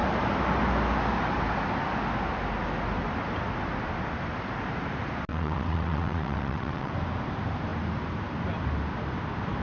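Steady road traffic noise with a low rumble of passing vehicles. The sound cuts out for an instant about five and a half seconds in.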